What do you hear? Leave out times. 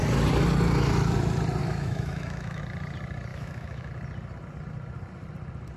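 A small engine running with a steady low hum.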